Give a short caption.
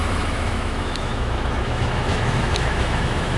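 Diesel engine of GB Railfreight Class 73/9 electro-diesel locomotive 73965, running steadily as it hauls a train slowly past.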